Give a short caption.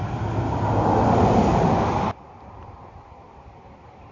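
A passing vehicle.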